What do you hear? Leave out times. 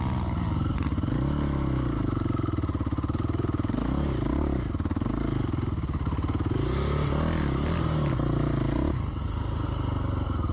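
KTM 525 XC quad's single-cylinder four-stroke engine running under way, revving up and down over rough ground, with a small pit bike engine running alongside.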